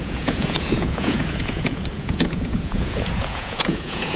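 Wind buffeting the microphone as a steady low rumble, with scattered light clicks and taps through it.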